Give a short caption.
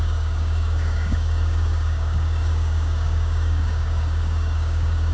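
Blue Bird Vision school bus engine idling with a steady low drone.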